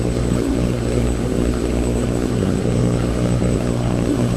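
Steady electrical hum with many overtones, unchanging in pitch and level, the kind of buzz carried on an old tape transfer.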